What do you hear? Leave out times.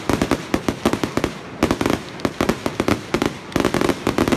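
Fireworks going off.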